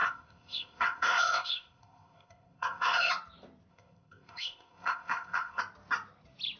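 Domestic hens clucking: runs of quick, short clucks, each ending in a longer, louder call, the same sequence heard twice.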